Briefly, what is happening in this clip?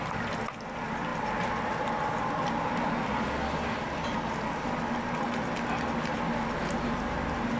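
Thin stream of tap water running into a sink while a cat laps at it. Small sharp clicks are scattered over the steady running water.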